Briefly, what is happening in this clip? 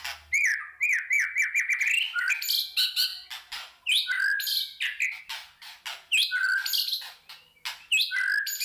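Male white-rumped shama singing loudly in a long, varied run of phrases: clear whistled notes mixed with rapid harsh clicking and chattering, broken by a few brief pauses.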